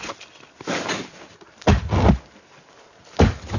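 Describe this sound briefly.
Footsteps crunching through deep snow, a series of irregular crunches with a few heavier thuds.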